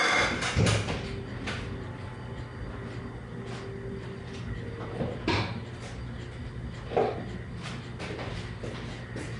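Kitchen containers and utensils knocking on a countertop: a loud short clatter at the start, a second knock about half a second in, then a few lighter knocks.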